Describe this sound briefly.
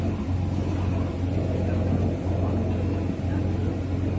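A boat's engine running at steady speed: a low, even drone with a steady rushing hiss over it.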